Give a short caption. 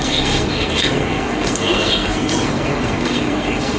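Close-up eating sounds: soft clicks and smacks of someone chewing rice and greens.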